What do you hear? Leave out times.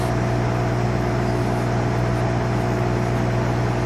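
Steady electrical machine hum, with a strong low tone and a few fainter higher tones, unchanging in level.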